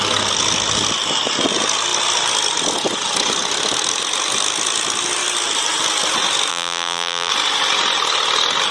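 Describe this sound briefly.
Tractor engine running steadily.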